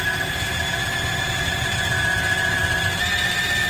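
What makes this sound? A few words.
can opener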